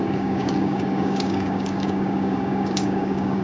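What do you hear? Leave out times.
Plastic zip-lock bag crinkling and clicking in the hands as it is filled, sealed and pressed flat, with a scatter of short crackles. A steady low hum runs underneath.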